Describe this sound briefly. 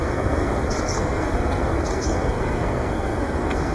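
Series of short, repeated bird calls over steady wind noise on the microphone, starting after a moment of silence.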